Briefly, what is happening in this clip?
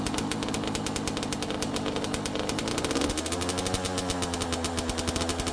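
Yamaha YZ two-stroke dirt bike engine running on its stand with a fast, even crackle of firing pulses.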